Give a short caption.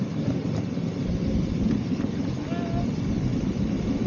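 Steady rumble of a miniature railway passenger car's wheels running along the track, with a few sharp clicks along the way.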